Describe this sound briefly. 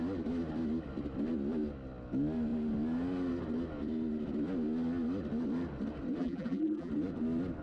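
Yamaha YZ250X two-stroke enduro dirt bike engine under way.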